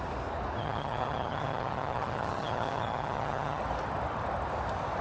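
Steady rushing noise of a bicycle ride: wind buffeting the microphone and tyres rolling on a paved path.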